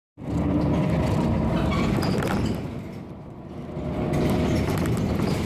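City bus driving along, heard from inside the cabin: engine and road rumble with rattling and clicking. The sound starts abruptly about half a second in and eases briefly around the middle.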